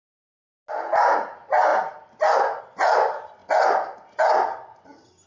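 Rottweiler barking: six barks in a steady run, starting about half a second in.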